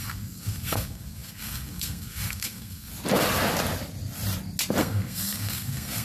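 Footsteps through long grass and the rustle of a banana leaf and sticks being handled, with a few sharp clicks and knocks scattered through; the loudest comes about two and a half seconds in.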